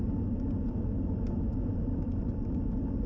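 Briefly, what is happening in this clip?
Steady, loud wind rush on the microphone of a camera mounted on a road bike riding at about 14 mph, mixed with rolling road noise.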